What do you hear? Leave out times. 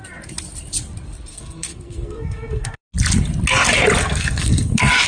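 Spatula stirring loaches in a wok of simmering sauce.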